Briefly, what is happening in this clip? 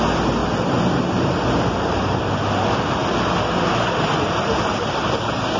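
Floodwater rushing along a street in a steady noise.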